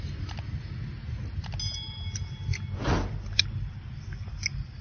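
Macaque biting and chewing soft ripe fruit: scattered wet clicks of bites and mouth sounds, with a louder swell of noise about three seconds in. A steady high thin tone and a low rumble lie under it.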